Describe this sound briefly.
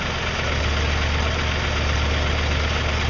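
Engine idling steadily.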